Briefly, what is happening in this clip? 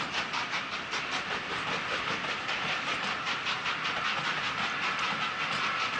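Steam locomotive hauling a train of coaches, its exhaust beating in a fast, even rhythm with the clatter of the coaches' wheels. The sound fades steadily as the train draws away.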